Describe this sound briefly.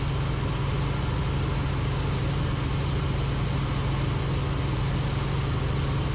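Helicopter in flight: a loud, steady drone of engine and rotors with a strong low hum under an even hiss.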